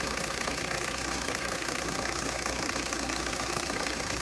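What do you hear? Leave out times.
Peugeot 206's 1.9-litre four-cylinder diesel engine idling steadily, with the fast, even clatter of diesel combustion.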